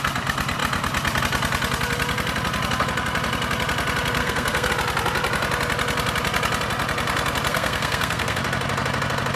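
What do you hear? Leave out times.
Two-wheel walking tractor's single-cylinder diesel engine running steadily under load while hauling a trailer of rice sacks through mud, with the rapid even beat of its firing strokes. The engine note changes abruptly a few times.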